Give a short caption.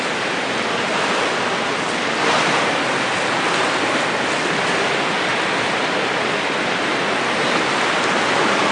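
Steady rushing water noise picked up by a camera underwater.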